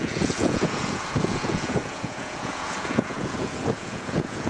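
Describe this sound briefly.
Tractor's diesel engine working steadily under heavy load while pulling an eight-furrow semi-mounted Dowdeswell plough, heard from a distance. Wind gusts buffet the microphone throughout.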